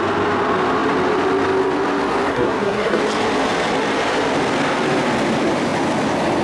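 Engines of a pack of dirt-track racing pickup trucks running around the oval, blending into a steady, loud drone.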